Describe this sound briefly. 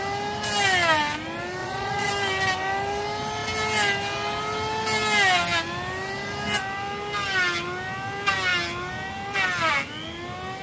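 Corded electric power tool working wood.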